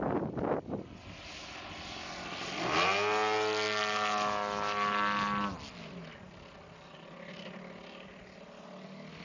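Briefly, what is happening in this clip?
A DA-120 twin-cylinder two-stroke petrol engine and propeller on a 104-inch Extra aerobatic RC model plane in flight. Its pitch sweeps up and down over and over, with two long steady high-power stretches.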